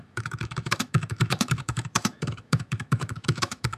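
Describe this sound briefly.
Typing on a computer keyboard.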